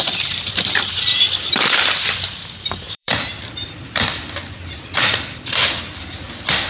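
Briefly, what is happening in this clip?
Sugarcane stalks being chopped with a blade.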